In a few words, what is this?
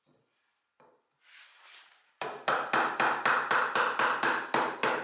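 mallet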